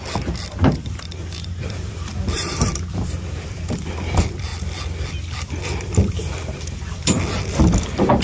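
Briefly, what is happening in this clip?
Daiwa spinning reel being cranked on a retrieve: a mechanical gear whir with scattered clicks and knocks, over a steady low rumble.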